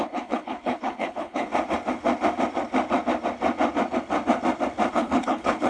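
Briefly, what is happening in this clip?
Southern Railway S15 4-6-0 steam locomotive No. 847 working hard up a gradient with a passenger train.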